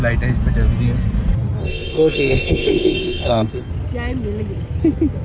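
People talking inside a moving car over the low rumble of the road. The rumble cuts off about one and a half seconds in, and a steady high tone sounds for about a second and a half among excited voices.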